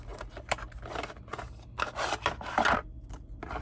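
Small cardboard product box being opened by hand: card flaps and the inner tray scraping and rustling, with light clicks and taps on a wooden table, busiest about two to three seconds in.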